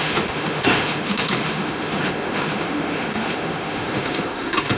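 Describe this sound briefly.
A few faint, scattered plastic clicks and taps.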